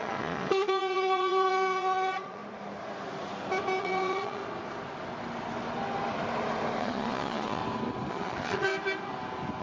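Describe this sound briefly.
Lorries driving past one after another with their engines running, and truck horns sounding several times.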